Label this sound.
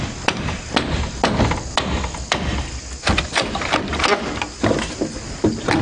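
handsaw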